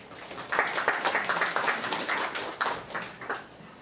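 Audience applauding: a round of clapping that starts a little under a second in and dies away shortly before the end.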